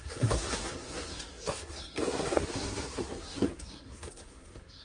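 A collapsible fabric trunk organizer being handled and pushed into place under a cot: a thump about half a second in, then rustling and scraping, and a short knock about two-thirds of the way through.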